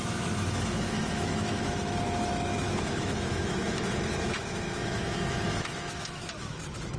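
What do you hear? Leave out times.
Cabin noise of a Piper PA-30 Twin Comanche's two four-cylinder Lycoming engines and propellers on landing, a steady drone whose tones slide slowly lower.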